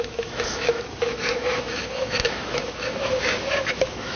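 Metal rubbing and scraping as the cast-iron table of a Famco 5C arbor press is worked against the column, with many small clicks over a steady tone; it stops abruptly near the end.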